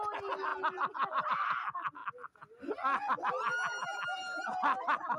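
Several people laughing hard in quick bursts, with one long, high-pitched shriek held for about a second about three and a half seconds in.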